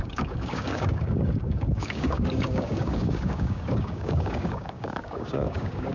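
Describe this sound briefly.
Small waves slapping and lapping against the hull of a floating layout blind, with wind rumbling on the microphone and occasional sharp knocks.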